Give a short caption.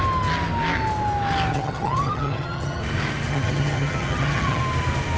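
Police car siren wailing in a repeating cycle: a quick rise in pitch.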